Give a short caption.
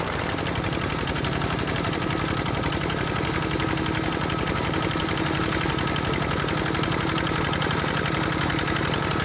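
Single-cylinder Kubota ZT155 diesel engine of a two-wheel walking tractor chugging steadily under load as it drives its steel cage wheels through deep paddy mud.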